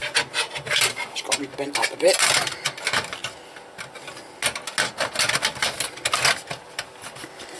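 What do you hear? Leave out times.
Thin sheet-steel panels of a satellite receiver's case being handled and fitted back together.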